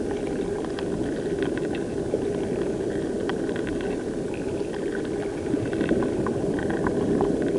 Periwinkles and other creatures making delicate, quiet sounds in this rockpool, the roar of the ocean can be heard in the background. About 90 seconds in you hear a helicopter fly over. Not even the creatures in the rock pool are immune to the dense air traffic of the Royal National Park.
Two JrF hydrophones (d-series) into a Tascam DR-680.
24 September, 17:00